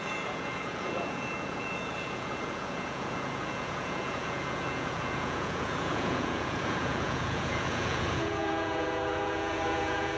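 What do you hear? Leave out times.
Approaching CSX freight led by a GE ES44AH diesel locomotive, its air horn sounding long, long, short, long, the grade-crossing signal. Underneath, the rumble of the diesels and rolling cars builds steadily as the train draws near and its tank cars roll past.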